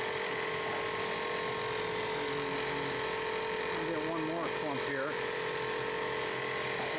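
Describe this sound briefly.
Vincent CP-4 screw press running under load as it presses wet polymer. It gives a constant machine hum with a steady whine.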